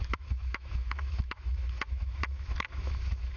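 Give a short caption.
Windsurfing board planing over choppy water: a steady low rumble of wind on the boom-mounted camera's microphone, with frequent sharp slaps and spray hits against the board and rig.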